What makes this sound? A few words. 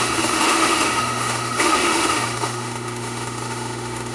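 coffee grinder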